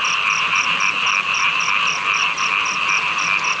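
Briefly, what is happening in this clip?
Dense chorus of many small frogs (khiat) calling without pause.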